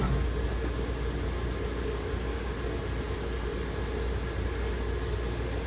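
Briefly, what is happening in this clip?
Steady low hum of a Taipei Metro Wenhu line train's onboard equipment heard from inside the car while the train stands still, with a faint steady tone over it.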